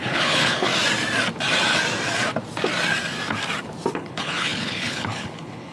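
Metal scraper blade pushed across a teak veneer tabletop, lifting off old finish softened by paint stripper in several long rasping strokes. A few sharp clicks come in from about halfway through.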